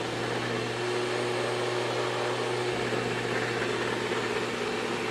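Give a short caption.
Sebo Evolution 350 commercial upright vacuum cleaner running steadily on test, its motor and new brush roll giving a loud hum whose low part dips out and returns a few times. The owner says the brush roll still doesn't sound 100% right.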